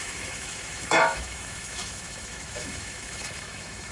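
Beef masala sizzling in a large flat pan over a full flame as water is poured in from a steel plate. About a second in, one loud metallic clang with a short ring as the steel plate strikes the pan, followed by a few faint ticks.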